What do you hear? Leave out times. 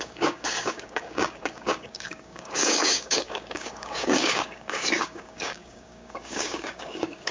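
Close-miked chewing and biting of a man eating rice and side dishes, with irregular wet mouth clicks and several louder noisy bites.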